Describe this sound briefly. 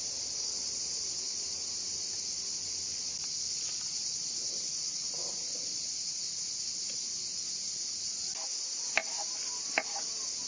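Steady high-pitched insect chirring.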